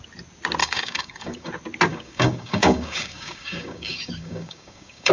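A piranha thrashing and splashing at the water's surface beside a small boat as it is held in a fish grip, with several sharp splashes, three close together about two seconds in.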